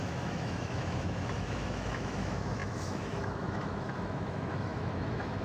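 Sugarcane truck running down the road, heard from inside its cab: a steady, loud engine drone mixed with road noise.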